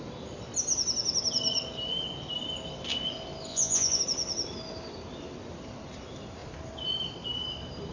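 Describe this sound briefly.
Small songbirds singing.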